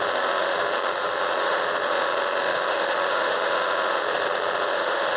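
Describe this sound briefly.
Vibration motor of a homemade vibrating seeder buzzing steadily as it shakes seeds along its trough at a controlled pace.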